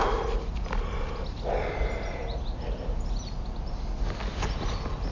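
Hands rummaging and scraping in loose earth and rubble, in soft irregular rustles, over a low steady rumble of handling noise on the microphone.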